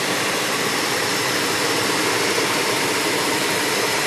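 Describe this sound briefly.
Fuel-injected 350 small-block V8 idling steadily, heard close up over the open engine bay.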